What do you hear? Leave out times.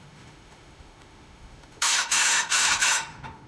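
Ratchet wrench tightening bolts: a short run of fast clicking.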